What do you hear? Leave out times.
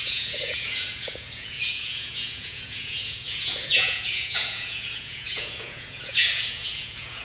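A dense chorus of many small caged birds chirping and twittering together without pause, over a faint steady low hum.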